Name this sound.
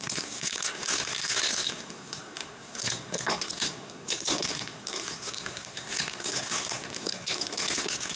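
crinkling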